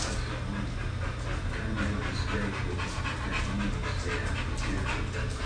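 American bulldog panting steadily, with a low steady hum underneath.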